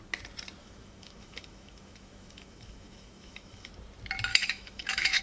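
Flaring tool being worked on copper tubing: a few faint clicks, then, from about four seconds in, a run of metal-on-metal clinks and rattles as the tool's yoke and clamp bar are handled.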